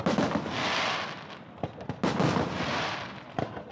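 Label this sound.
fireworks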